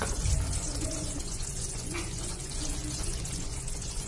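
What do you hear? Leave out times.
Thick curry bubbling and sputtering in a pan, over a faint steady hum.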